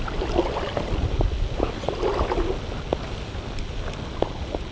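Fly reel being wound in while playing a hooked fish, giving scattered clicks and short crackly bursts, over the low rush of the river and wind on the microphone.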